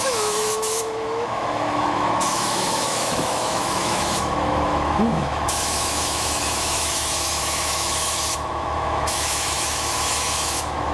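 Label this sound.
spray gun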